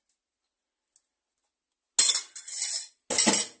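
Stainless steel pan clattering against metal twice as it is put down, about two and three seconds in, bright metallic clanks.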